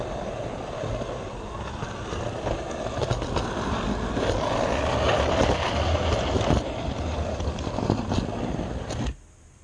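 H0 scale model train rolling along the track, heard from a camera riding on it: a steady rattling rumble with many small clicks from the wheels and track. It stops abruptly near the end.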